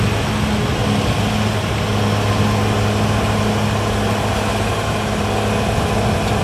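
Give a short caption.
Caterpillar D6R XL crawler bulldozer's diesel engine running steadily under load while the machine works soil.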